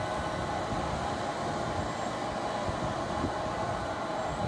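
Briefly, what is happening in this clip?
WAP-7 electric locomotive running past slowly at close range: a steady hum of several tones from its electrics and cooling blowers over wheel-and-rail rumble.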